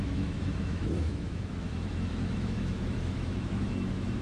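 Yamaha FZS600 Fazer's inline-four engine running at low revs as the motorcycle rolls slowly, a steady low hum with two short swells, about a second in and near the end.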